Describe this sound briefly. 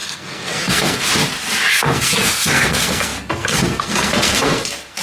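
A hard plastic Milwaukee Packout top box being pulled out of its cardboard packaging: uneven rustling, scraping and knocking, ending in a sudden loud thump.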